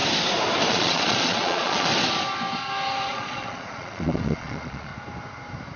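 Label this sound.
train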